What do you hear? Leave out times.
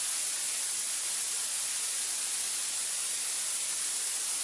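Small liquid-oxygen/gaseous-methane rocket engine on a hot-fire test: a steady high gas hiss.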